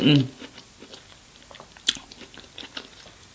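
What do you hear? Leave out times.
Close-miked eating sounds: soft chewing and wet lip smacks.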